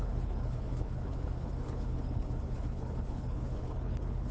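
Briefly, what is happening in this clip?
Steady engine and road noise inside a motorhome's cab cruising at highway speed: a constant low rumble with tyre hiss above it.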